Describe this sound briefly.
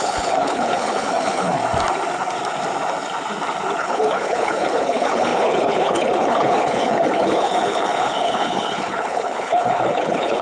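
Scuba diver breathing through a regulator underwater.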